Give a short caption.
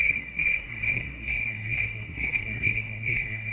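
Cricket-like chirping.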